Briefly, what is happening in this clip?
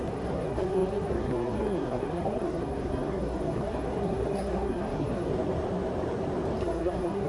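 Steady drone of ship's engine-room machinery, with a few faint light clicks from a fuel injector being dismantled by hand.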